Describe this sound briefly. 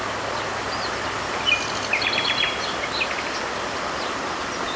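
Outdoor ambience.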